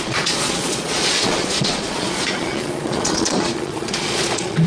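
Scattered light knocks and rustling as things are handled and someone moves about the room, with one sharper knock about three and a half seconds in.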